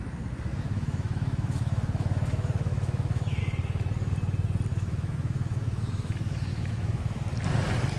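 An engine running steadily, a low continuous hum. About three and a half seconds in, a single short falling call cuts through, and a brief burst of noise comes near the end.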